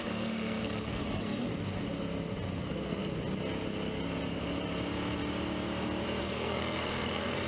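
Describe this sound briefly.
Stock car's engine running hard from inside the cockpit, its pitch climbing and falling as the car accelerates on the straights and backs off into the turns. The driver describes the engine as sick and going south during this race.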